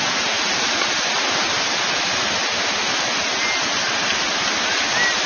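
Steady rush of flowing or falling water, an even hiss without rhythm, with a few faint short high chirps in the second half.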